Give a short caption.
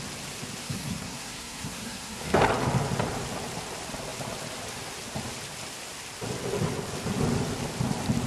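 Steady heavy rain with repeated thunder.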